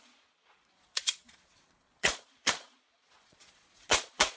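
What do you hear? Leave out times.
Glock pistol shooting a course of fire.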